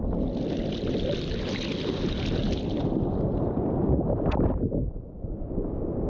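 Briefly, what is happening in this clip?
Wind rumbling on the microphone over rushing water.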